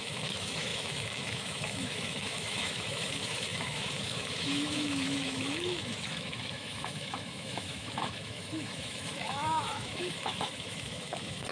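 Chopped bell pepper and onion sizzling steadily in hot oil in a small aluminium pan. A wooden spatula stirs them, with a few light knocks against the pan.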